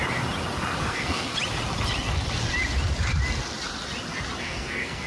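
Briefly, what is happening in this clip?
Outdoor ambience.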